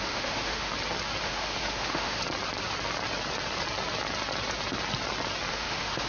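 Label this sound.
rain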